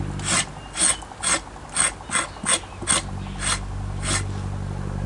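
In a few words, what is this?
knife scraping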